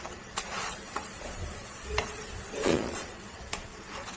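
A few faint, light clicks of a wooden spatula against a non-stick frying pan as a gözleme is pushed and turned in it, with a soft scuffing sound about three seconds in.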